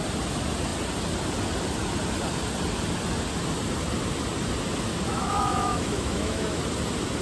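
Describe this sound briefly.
Steady rushing roar of water pouring out of a dam's outlet into the churning pool below.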